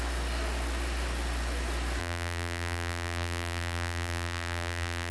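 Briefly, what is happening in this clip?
Steady low hum with a constant hiss: room noise picked up by a security camera's microphone.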